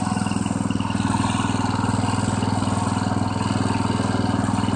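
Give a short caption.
Massey Ferguson 14 garden tractor's single-cylinder Kohler engine running steadily, freshly rebuilt.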